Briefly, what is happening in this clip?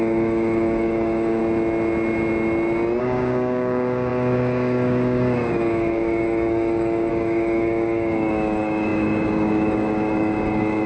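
E-flite Apprentice RC plane's electric motor and propeller heard from on board in flight: a steady whine that steps up and down a few times with the throttle.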